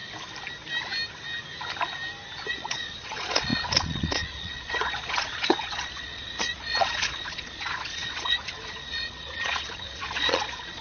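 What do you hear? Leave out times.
Hands splashing and groping through shallow muddy water in irregular small splashes and sloshes.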